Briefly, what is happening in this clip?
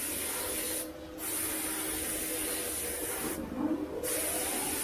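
Automatic crystal pendant-making machine running.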